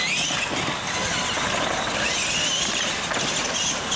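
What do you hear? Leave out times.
Electric radio-controlled monster trucks racing on a dirt track, their motors and gears whining up and down in pitch as the drivers throttle on and off.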